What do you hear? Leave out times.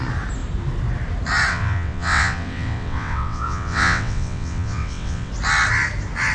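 Birds calling over and over in short, repeated calls, with a low rumble underneath.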